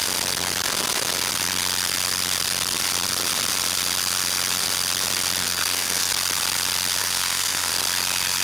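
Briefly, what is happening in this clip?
Steady mechanical drone of a 450-size electric RC helicopter in flight, its brushless motor and rotor picked up on board and sent over the analog 5.8 GHz video link, under a constant hiss with several steady whining tones.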